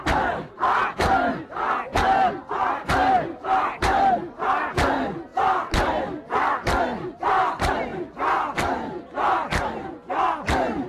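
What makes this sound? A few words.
chest-beating crowd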